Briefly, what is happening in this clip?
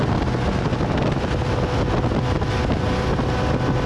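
750 Formula racing car at full racing speed, heard from its own open cockpit: its engine note under a heavy rush of wind on the microphone.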